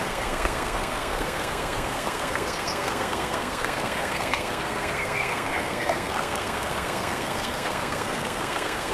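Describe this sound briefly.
Steady rush of running water from a mountain stream, with faint bird chirps now and then.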